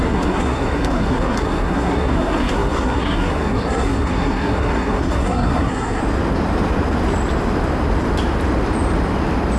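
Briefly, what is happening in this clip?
Rainforest ambience: a steady low rushing background noise, with scattered faint, short high chirps of small birds and a few brief clicks.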